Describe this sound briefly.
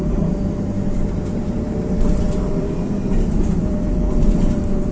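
Inside an IVECO Crossway LE city bus under way: its Cursor 9 six-cylinder diesel and Voith automatic gearbox give a steady low rumble with a whine.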